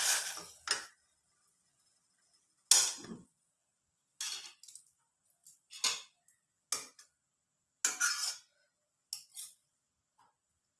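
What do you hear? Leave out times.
Steel spoons clinking and scraping against a stainless steel cooking pot in short separate bursts with pauses between.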